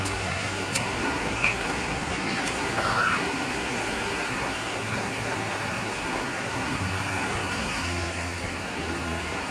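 Sea surf washing in the shallows, a steady rush of water, with a few faint clicks in the first three seconds.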